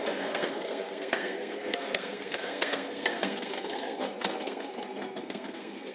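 Motorised aluminium exterior roller shutter unrolling downward: the tubular motor runs while the slats clatter and click irregularly as they pay off the roller tube. It runs smoothly and evenly, the sign that the repaired slat hangers now hold the curtain so that it rolls straight and no longer jams.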